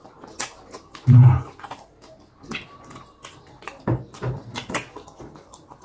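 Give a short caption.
Close-up mouth eating sounds from fufu with okra soup.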